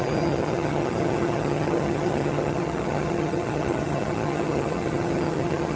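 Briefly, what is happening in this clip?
Steady whirring hum inside an Airbus A320 avionics compartment: cooling fans and running equipment, with one steady mid-pitched tone over an even rush of air-like noise.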